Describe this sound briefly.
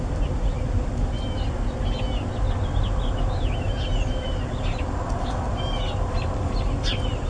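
A flock of small birds chirping and calling, many short high notes scattered throughout, over a steady low rumble and a faint steady hum.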